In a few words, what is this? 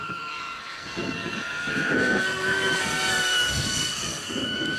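model jet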